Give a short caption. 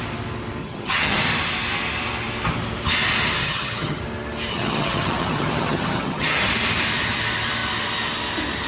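Positive-pressure vacuum thermoforming machine cycling.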